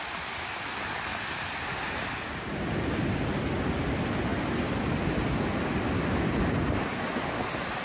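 Ocean surf washing on a beach, with wind on the microphone. The rushing grows louder and deeper about two and a half seconds in.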